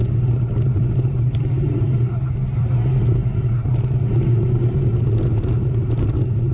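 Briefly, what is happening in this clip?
Steady rumble of wind and trail noise on a riding mountain biker's camera, with scattered clicks and rattles from the bike.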